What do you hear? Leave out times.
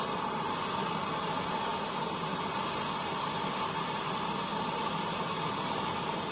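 Gas brazing torch flame hissing steadily while the copper refrigerant pipes of a refrigerator are brazed.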